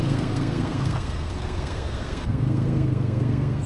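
Street traffic close by: a motor vehicle engine running over steady road noise, growing louder about two and a half seconds in.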